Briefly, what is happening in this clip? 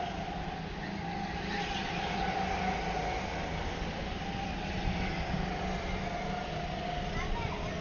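Go-kart engines running at race pace, a buzzing engine note that rises and falls in pitch as the karts accelerate out of corners and lift for the turns.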